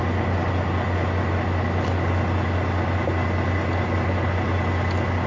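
Steady low drone of a Volvo VNL truck's diesel engine idling, heard inside the cab, with a faint click or two.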